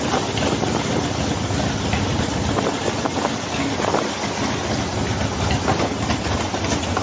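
V-twin motorcycle engine running steadily at low speed, heard from the rider's seat while rolling over a cobblestone street.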